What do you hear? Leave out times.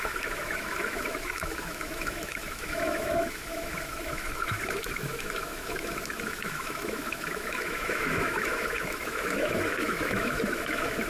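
Underwater sound picked up by a camera in a waterproof housing moving over a shallow coral reef.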